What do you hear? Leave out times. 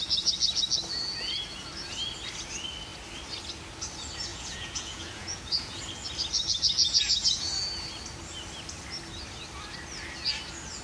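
Wild songbirds calling and chirping steadily.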